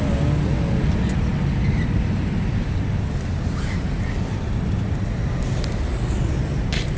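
Steady low rumble of city road traffic, with a few faint sharp clicks scattered through it.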